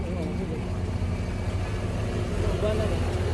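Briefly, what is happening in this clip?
A motor vehicle's engine idling close by, a steady low hum, with people talking around it.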